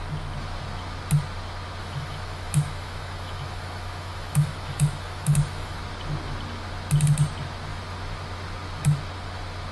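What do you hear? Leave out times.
Computer mouse buttons clicking, about a dozen scattered clicks including quick double-clicks, while files are browsed and folders opened. A faint steady low hum lies underneath.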